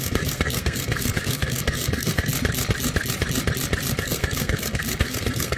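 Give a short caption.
1949 Daikin Type 2KH 2 hp hopper-cooled kerosene engine with spark ignition, running steadily with a rapid, even mechanical clatter.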